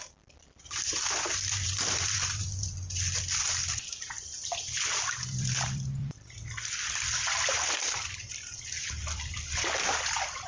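Shallow ditch water sloshing and splashing in irregular bursts as a person wades and works a wire-mesh fish trap into place. Dry palm fronds swish as they are dragged over the trap.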